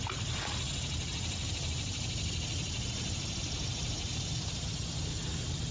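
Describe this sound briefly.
Late-summer chorus of crickets and other insects trilling steadily.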